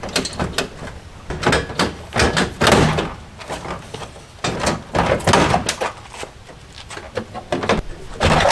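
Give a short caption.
Toyota Tundra's plastic front grille being unclipped and pulled off by hand: scattered clicks, knocks and rattles, with sharp snaps as its retaining clips let go.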